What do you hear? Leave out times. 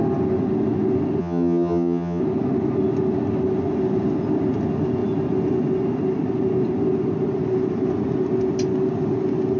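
Seibu 001 series Laview electric limited-express train running at speed, heard from inside.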